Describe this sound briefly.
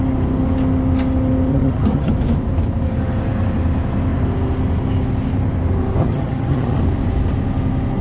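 ASV RT-40 compact track loader's diesel engine running steadily under load, heard from inside the cab, while the bucket digs and lifts dirt.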